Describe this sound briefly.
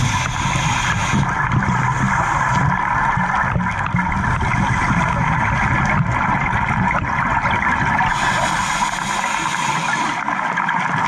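Underwater sound through a dive camera's housing.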